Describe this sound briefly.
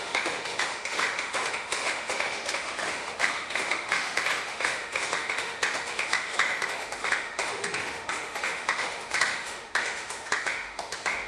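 A group of people clapping their hands together continuously, a dense crackle of claps echoing in a hall.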